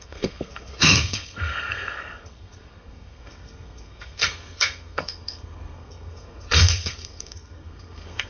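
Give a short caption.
AP80 .22 rifle being worked and fired: a few sharp cracks.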